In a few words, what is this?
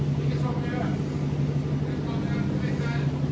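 car engine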